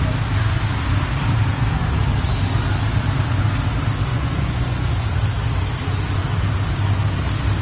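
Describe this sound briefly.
Road traffic on a rain-flooded street: vehicle engines running and tyres swishing through standing water, heard as a steady low rumble with a hiss over it.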